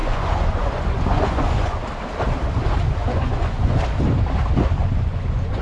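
Wind buffeting the microphone in a steady low rumble, with small waves splashing against shoreline rocks.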